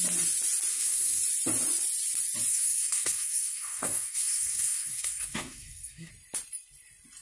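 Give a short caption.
Chopped onions and garlic sizzling in oil in a non-stick frying pan while a spatula stirs them, with scattered light knocks of the spatula on the pan.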